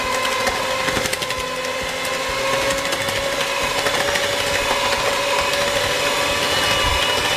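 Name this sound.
hand mixer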